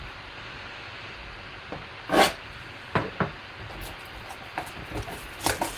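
A cardboard trading-card hobby box being opened with a knife and handled by hand: a short scraping noise about two and a half seconds in, then scattered light clicks and rustles as the box is turned over.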